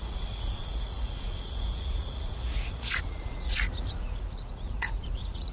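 Countryside ambience of crickets chirping in an even repeating pattern, about three chirps a second, over a low rumble. About halfway through, three short hissing squirts of milk into a metal pail as a cow's teat is squeezed by hand.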